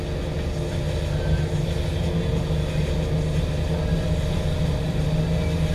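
Motorboat's outboard engine running steadily under way.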